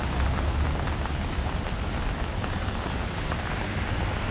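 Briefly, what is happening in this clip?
Heavy rain falling steadily, with wind buffeting the microphone in a low rumble.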